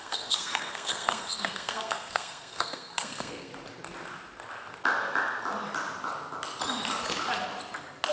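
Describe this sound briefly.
Table tennis ball clicking sharply off the bats and the table again and again during rallies, with voices talking in the background of the hall.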